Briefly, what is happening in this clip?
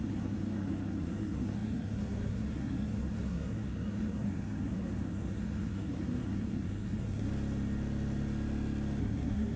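ATV engine running at high, steady revs, its pitch wavering only slightly.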